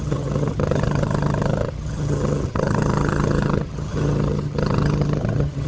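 Domestic cat purring steadily, the buzz swelling and easing with each breath about once a second.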